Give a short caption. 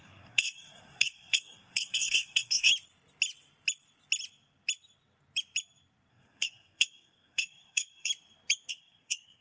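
Eurasian oystercatchers calling.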